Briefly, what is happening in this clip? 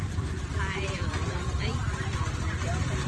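Busy outdoor market ambience: a steady low rumble of passing motor traffic, with scattered voices of vendors and shoppers.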